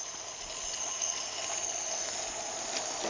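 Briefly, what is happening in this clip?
Small live steam Cheddar Iver locomotive (16mm scale) running, its chuff pipe exhaust giving a steady, high steam hiss.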